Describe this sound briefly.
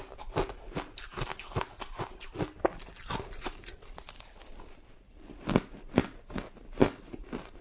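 Crushed ice crunching close up as it is scooped with a metal spoon and bitten and chewed in big mouthfuls.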